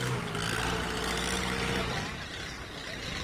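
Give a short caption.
Long-tail boat engines on wooden cargo boats running.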